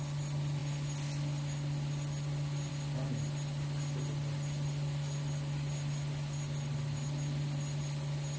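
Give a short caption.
Single-pass inkjet label printer and its conveyor belt running continuously: a steady low machine hum.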